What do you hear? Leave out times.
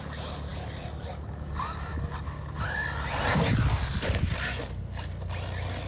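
Arrma Typhon 6S 1/8-scale electric RC buggy running on a 4S LiPo: its brushless motor whines up and down as it accelerates and its tyres tear through grass and over concrete.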